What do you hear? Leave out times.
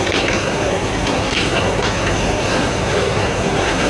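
Portable gas stove burner hissing steadily and faintly.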